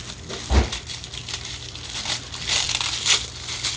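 Crinkly toy packaging rustling and crackling as it is handled and unwrapped, with a short dull thump about a second in.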